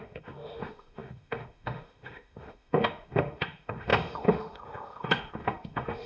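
Irregular small metal clicks and taps, about two or three a second and louder from about halfway through, as a small metal tool is worked in the screw of a chrome faucet handle to unscrew it.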